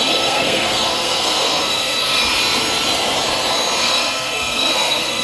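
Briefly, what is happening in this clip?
eufy HomeVac H11 cordless handheld vacuum running with a steady high whine while its nozzle scrapes and rubs over a car floor mat, with a few clicks of grit.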